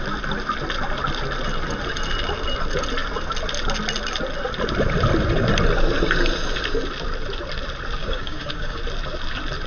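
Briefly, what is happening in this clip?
Scuba diver breathing through a regulator underwater: a short hissing inhale.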